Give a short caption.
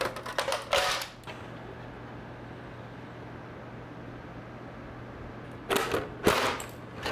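3D-printed plastic parts and support material cracking and snapping as they are pulled and broken off the build plate, in a long run of rapid, irregular cracks. Before it there is a steady hum with a thin high tone, and after it a quieter hum.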